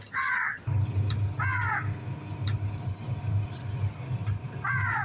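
A crow cawing three times: short harsh calls about half a second in, about one and a half seconds in, and near the end. A faint low hum sits underneath from about half a second in.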